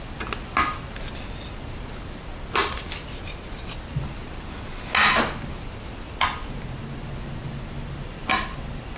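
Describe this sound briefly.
Metal filling knife scraping and clicking against a cast iron gutter as it spreads body filler: a dozen or so short, sharp strokes at irregular intervals.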